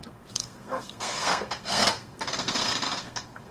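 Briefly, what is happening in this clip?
Pen scratching on paper in a run of short strokes as a word is written.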